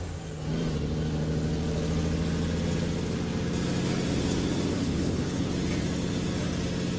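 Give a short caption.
Mack truck's diesel engine running steadily.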